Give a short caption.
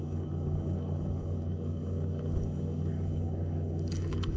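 Steady low mechanical hum of a motor on a bass boat, running evenly.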